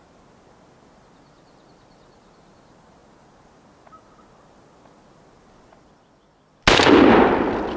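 A single shotgun blast about six and a half seconds in, loud and sudden, its echo dying away over about two seconds.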